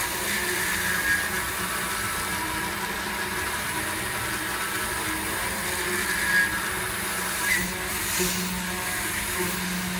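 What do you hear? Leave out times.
CNC milling machine spindle running with an end mill cutting into a metal block under flood coolant.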